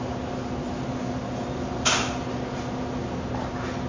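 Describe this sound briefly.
A plastic ladle knocking and scraping against a plastic tub and steel tray while thick chili sauce is scooped out.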